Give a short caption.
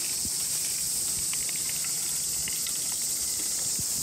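A hand-pushed seeder wheeled over soft tilled soil, with soft footsteps and scattered faint clicks, over a steady high hiss.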